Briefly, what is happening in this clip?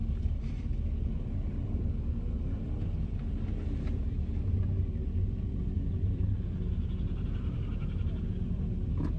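Holden VZ SS Ute's 5.7-litre V8 idling, heard from inside the cabin as a steady low rumble.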